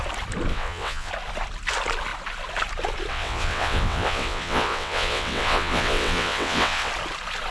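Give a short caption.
Shallow muddy water splashing and sloshing, irregular and continuous, as a hand net is swept and dragged through a flooded paddy channel by someone wading in it.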